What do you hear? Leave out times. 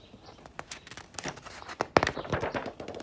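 Paper handling of a paperback picture book as a page is turned.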